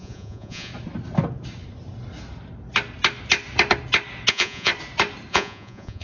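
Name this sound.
ratchet wrench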